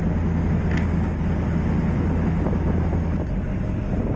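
Fishing boat engine running with a steady low drone, easing off about three and a half seconds in, over wind and water noise.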